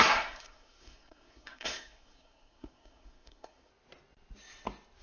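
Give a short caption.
Kitchen handling sounds as a pizza dough ball is taken from a metal bowl and opened by hand on a countertop.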